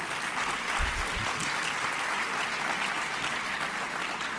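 Audience applauding, a dense steady clapping that begins to ease off near the end.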